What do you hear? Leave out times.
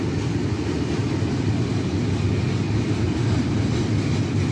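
Container freight train's flat wagons rolling past on the track: a loud, steady rolling noise of steel wheels on rails, mostly low in pitch.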